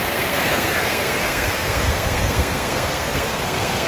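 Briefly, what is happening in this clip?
Waterfall: a steady, loud rush of falling water.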